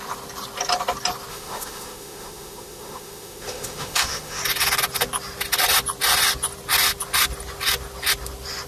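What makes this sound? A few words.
chisel sharpening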